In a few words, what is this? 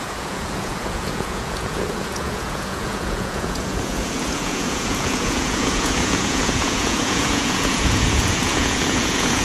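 rain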